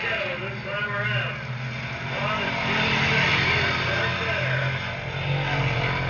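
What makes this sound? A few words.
race car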